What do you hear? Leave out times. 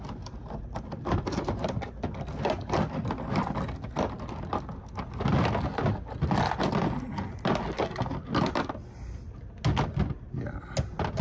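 Irregular clicks, taps and rattles of small metal and plastic parts being handled and pried apart with hand tools: a DVD player's disc-drive mechanism being dismantled.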